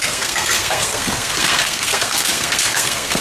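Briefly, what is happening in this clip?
Hailstones and rain pelting hard surfaces in a hailstorm: a dense patter crowded with sharp individual clicks of ice striking.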